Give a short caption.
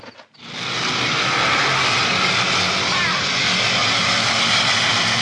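A few sharp knocks and thuds.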